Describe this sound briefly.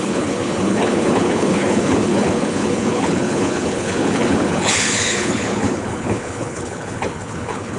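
Ohmi Railway 800-series two-car electric train passing close by.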